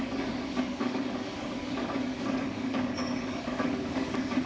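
Heavy-duty colour mixer running: its 5 HP electric motor drives the gearbox through a belt, giving a steady mechanical hum with a continuous irregular clattering.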